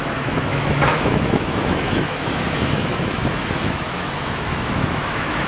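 Steady road traffic noise, an even rush with no clear breaks.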